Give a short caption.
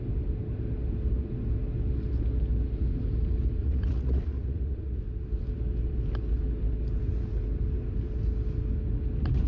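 Car cabin noise while driving.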